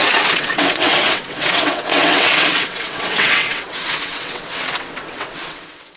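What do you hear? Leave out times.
Kitchen prep handling sounds: a plastic zip-top bag rustling and crinkling as sandwich biscuits inside it are crushed into crumbs, among clicks and knocks of bowls and utensils set down on the counter. Stretches of rustling crunching come and go between the taps.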